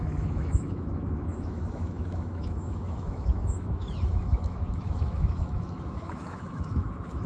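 Shallow water lapping and trickling among rocks and pebbles at the shoreline, a steady uneven wash with a low rumble underneath. A few faint, short high chirps of birds come through, one about three and a half seconds in gliding downward.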